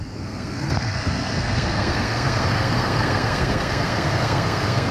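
Water of a small creek waterfall pouring over granite close by, a steady rushing that gets louder about a second in.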